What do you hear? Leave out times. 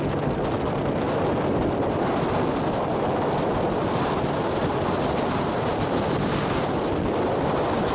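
Yamaha F170 four-stroke outboard running steadily at planing speed, with water rushing and spraying off the hull and wind buffeting the microphone.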